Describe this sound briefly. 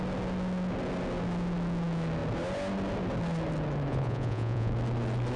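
SEAT Leon Supercopa's turbocharged four-cylinder engine heard from inside the stripped cabin.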